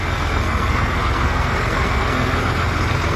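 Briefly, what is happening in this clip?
DAF CF75.310 truck's 9.2-litre six-cylinder diesel idling steadily with a low hum.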